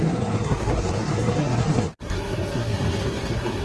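Heavy rain falling on a car's roof and windshield, heard from inside the cabin as a dense, steady hiss and rumble. The sound drops out for an instant about two seconds in, then carries on.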